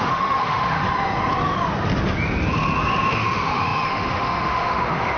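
Expedition Everest roller-coaster train rolling fast along its steel track into the dark, a heavy continuous rumble. Long wavering high-pitched wails rise and fall over the rumble.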